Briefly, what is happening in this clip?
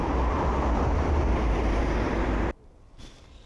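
Road traffic.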